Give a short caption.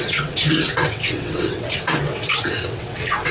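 Wet mouth sounds of people eating rice by hand: smacking and chewing, with fingers working rice on the plates. The sounds come as irregular short clicks.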